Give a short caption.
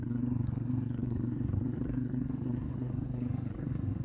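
A Cub Cadet riding mower's engine runs steadily.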